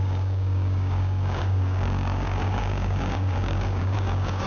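Irish Rail 29000 class diesel multiple unit running at close range, its underfloor diesel engines giving a loud, steady low drone, with a few short clicks over it.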